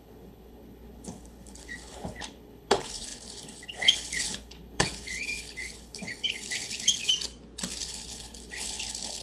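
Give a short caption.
A hand ink brayer rolling back and forth over an inked, etched aluminum-foil lithography plate.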